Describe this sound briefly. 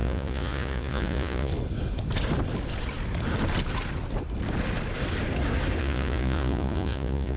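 Yeti SB165 mountain bike descending a dirt trail: wind rumbling on the microphone over the tyres running on dirt, with frequent knocks and rattles from the bike over bumps.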